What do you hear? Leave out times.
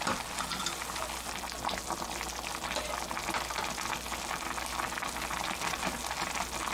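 Pot of water at a rolling boil, blanching perilla leaf shoots: steady bubbling and crackling pops, with a few sharper pops now and then.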